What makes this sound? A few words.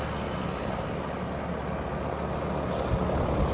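heat pump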